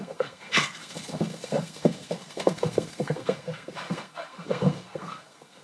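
Wheaten terrier puppy panting in quick short breaths as it wrestles with a towel, excited after a bath, with the towel rustling and scrubbing against its fur and the carpet.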